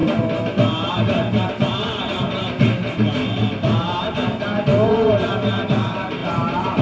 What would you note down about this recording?
During the festival of Durga, Hindus gather every evening to celebrate the Goddess.